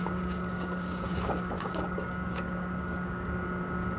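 A steady electrical-sounding hum, with a few light clicks and taps scattered through it.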